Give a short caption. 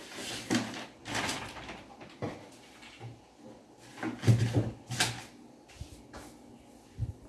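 Wardrobe drawers sliding open and shut and things being shifted about on its shelves, with rustling of folded bed linen.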